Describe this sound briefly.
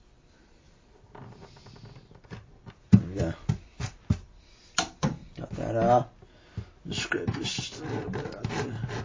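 A chisel scraping the finish off a guitar's spruce top under the bridge, in short scratchy strokes.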